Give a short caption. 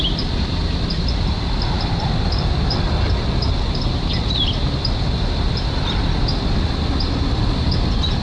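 Outdoor ambience.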